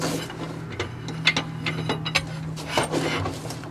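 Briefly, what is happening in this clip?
Long-handled wrench and socket working the wheel nuts on a motorhome's steel truck wheel: a string of irregular metallic clicks and short scrapes as the nuts are pulled very tight.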